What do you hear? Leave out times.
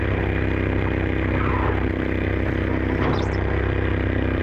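Stock garden tractor engine running flat out under heavy load while pulling a weight sled, a steady drone that holds one pitch.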